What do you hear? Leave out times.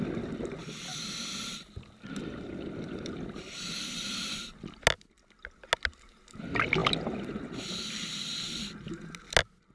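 A scuba diver breathing underwater through a regulator.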